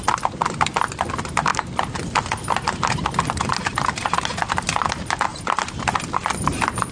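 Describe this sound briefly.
Hooves of a four-horse team clip-clopping on an asphalt road as they pull a wagon, a fast, continuous clatter of many overlapping strikes.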